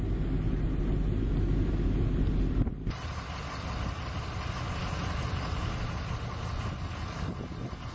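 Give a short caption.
Vehicles on snowy roads, heard in three cut-together stretches.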